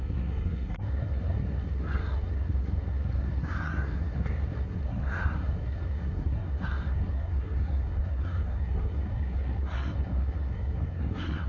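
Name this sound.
outdoor ambience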